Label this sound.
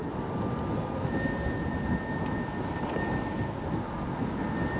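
riding wind noise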